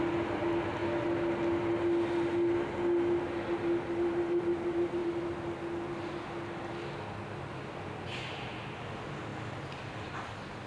Neustädter Marienkirche, Papenmarkt, Bielefeld, Deutschland - church with female singer
empty church, traffic outside, singer oona kastner rehearsing
Bielefeld, Germany